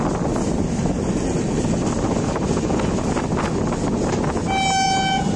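Steady rumble of the 12822 Dhauli Express train running into a station, with one short, high horn blast lasting under a second about four and a half seconds in.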